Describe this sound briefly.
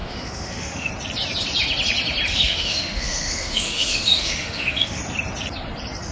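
Many small birds chirping and twittering in a busy, continuous chorus, over a steady rushing noise.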